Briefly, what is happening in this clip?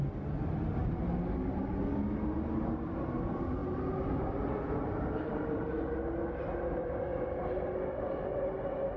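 Wagonmash series 81 metro train accelerating.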